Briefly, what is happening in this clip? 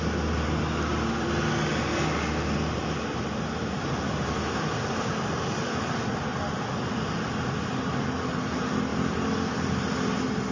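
Steady road traffic: cars and motorcycles passing on a wide multi-lane road, engines and tyres blending into a continuous noise.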